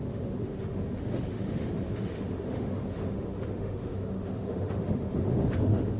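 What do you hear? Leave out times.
Inside a moving Eurostar train's cabin: a steady low rumble with a hum of several steady tones from the running train, and scattered sharp clicks from the wheels on the rails.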